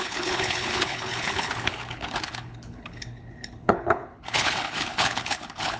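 Ceramic pie weights pouring out of a glass jar onto parchment paper in a tart pan: a dense rattle of many small clicks for about three seconds. After a short lull with a couple of clicks, the weights rattle again as hands push them around to spread them out.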